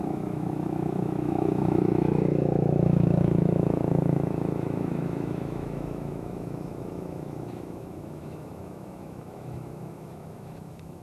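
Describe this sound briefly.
Road traffic passing: vehicle engines and tyres.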